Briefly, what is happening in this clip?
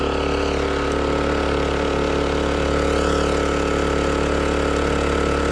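Small 4-horsepower Chinese outboard motor running steadily under way, pushing a canoe along at a constant pitch.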